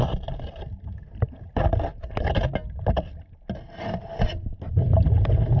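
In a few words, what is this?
diver breathing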